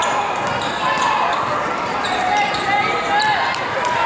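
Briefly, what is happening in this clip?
Basketball game sounds in a large echoing hall: overlapping voices of players and spectators with basketballs bouncing on the hardwood court.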